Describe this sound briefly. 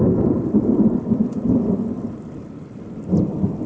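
Thunder from a thunderstorm rolling in.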